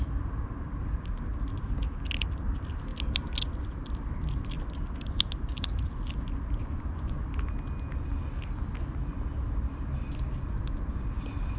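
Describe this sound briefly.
Black kitten crunching dry kibble, heard as many small scattered clicks and crackles over a steady low rumble.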